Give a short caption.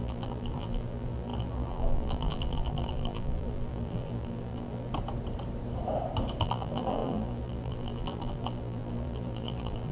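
Computer keyboard typing in short bursts of clicks over a steady low electrical hum.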